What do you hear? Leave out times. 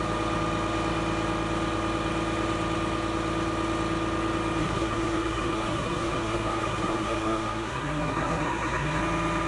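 Fire brigade aerial platform truck running steadily with its boom and basket in use, a steady engine hum with a held tone. Near the two-thirds mark the hum drops out, leaving a rougher, noisier rumble.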